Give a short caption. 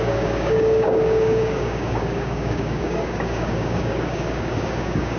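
Shonan Monorail 5000-series car standing at a station: a steady low hum of the car's equipment.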